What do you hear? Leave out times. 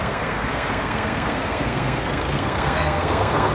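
Steady road-traffic rumble from passing vehicles, an even noise with a strong low rumble.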